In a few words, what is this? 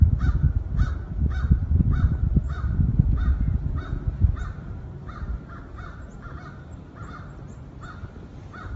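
animal call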